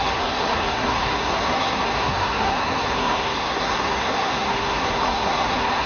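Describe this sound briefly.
Electric heat gun running steadily: an even rush of blown air with a steady whine, as it heats heat shrink tubing over soldered wire splices.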